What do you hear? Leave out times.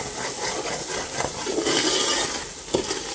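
Metal spoon stirring and scraping thick curry masala around a stainless steel pot, with irregular clicks of the spoon against the pot, over a light sizzle of the masala frying in oil.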